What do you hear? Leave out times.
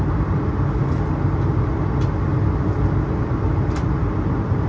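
Steady cabin roar inside an Airbus A220-300 in flight: the low rush of airflow and the aircraft's Pratt & Whitney geared turbofans at an even level, with a few faint ticks scattered through it.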